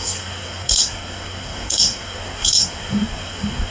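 Three faint computer mouse clicks, about a second apart, as pieces are moved on an on-screen chessboard, against near silence.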